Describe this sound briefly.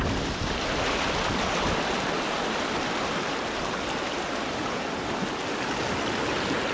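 Rushing river rapids, a steady loud wash of whitewater.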